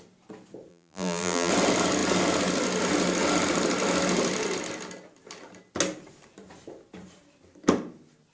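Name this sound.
sewing machine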